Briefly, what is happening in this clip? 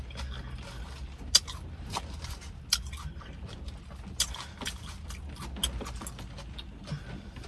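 Close chewing of a forkful of tuna salad, with many small crunches and mouth clicks scattered through it, over a low steady hum.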